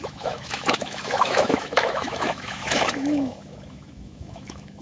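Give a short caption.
Hands splashing and sloshing in shallow muddy water among water hyacinth, in many short scattered splashes and rustles.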